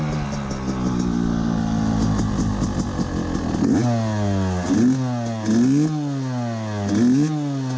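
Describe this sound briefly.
Stock Yamaha YZ250X two-stroke single-cylinder dirt bike engine on its stock silencer.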